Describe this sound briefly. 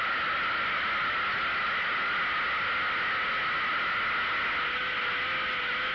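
Street stock race car's engine running at racing speed, heard loud and steady from a camera on the car's rear deck, mixed with a steady rushing noise.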